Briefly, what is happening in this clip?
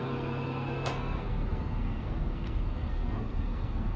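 Steady machinery hum on an aircraft maintenance ramp.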